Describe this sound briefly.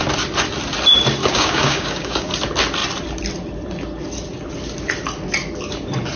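Close-up eating sounds: wet chewing, lip smacking and saucy fingers pulling meat off chicken wings, a scatter of small wet clicks and smacks.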